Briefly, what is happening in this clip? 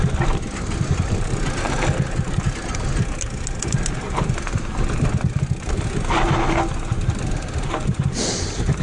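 Low, uneven rumble of a mountain bike rolling slowly over stony ground, picked up through a rider-mounted action camera, with a few short rattles and scrapes along the way.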